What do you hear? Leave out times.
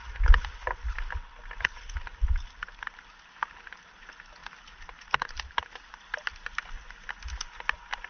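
Footsteps on wooden boards, with scattered light clicks and a few dull thumps over a faint steady hiss.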